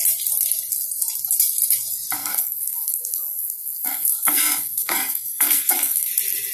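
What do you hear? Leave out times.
Green chillies sizzling in hot oil in a non-stick frying pan, with a wooden spatula stirring them and knocking and scraping against the pan in many short, irregular strokes.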